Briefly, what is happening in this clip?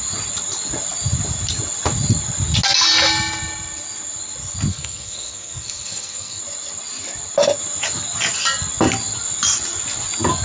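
Steady, high-pitched chirring of a cricket chorus, with close eating sounds over it.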